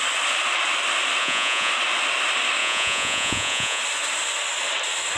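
A steady, loud hiss.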